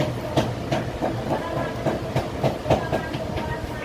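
A run of light clicks and taps, about three a second, over a steady hum.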